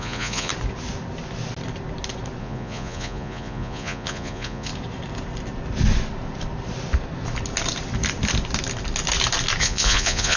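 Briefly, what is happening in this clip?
Crinkling of a trading-card pack's foil wrapper as it is handled and torn open.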